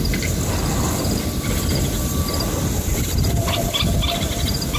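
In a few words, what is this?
bulbul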